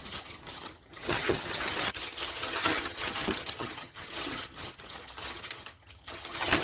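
Packaging crinkling and rustling in hands as a courier package is handled and opened, a busy run of small crackles with brief pauses.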